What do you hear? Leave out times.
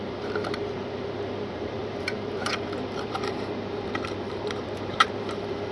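Scattered small clicks and taps from fingers handling a plastic PIR sensor housing and working a wire into its screw terminal block.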